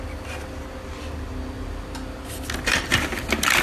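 Hard plastic shell parts of a replica pulse rifle being handled and knocked together: a quick cluster of clicks and rattles near the end.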